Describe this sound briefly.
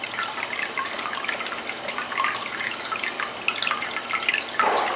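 A thin stream of water trickling into a shallow ceramic basin of water: a steady patter of small drips and splashes.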